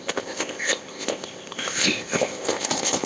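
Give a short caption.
A small metal pick and fingertips scratching through dry, crumbly soil, in two long runs of rapid scraping strokes.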